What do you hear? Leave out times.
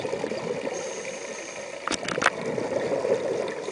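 Scuba diver's breathing heard underwater through a camera's waterproof housing.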